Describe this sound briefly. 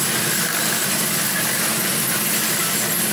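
Semi-automatic electric crêpe machine running, its carousel of hotplates turning under the batter dispenser: a steady mechanical hum with a few sharp clicks scattered through.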